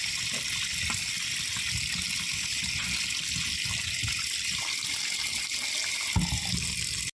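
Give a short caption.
Running water pouring into a perforated steel colander of small mourola fish as a hand swishes and rinses them, a steady rushing hiss with uneven sloshing beneath.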